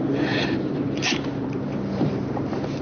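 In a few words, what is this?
handling noise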